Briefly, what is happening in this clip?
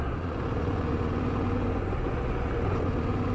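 Honda Rebel 1100's parallel-twin engine running steadily.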